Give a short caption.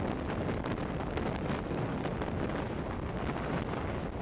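Running noise of a train heard from inside an old ex-JR West 14-series passenger coach: a steady low hum over the rumble of the wheels on the track.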